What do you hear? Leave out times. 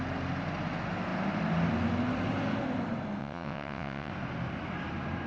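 Several diesel fire engines pulling away one after another, their engines revving up and dropping back again and again as they shift through the gears.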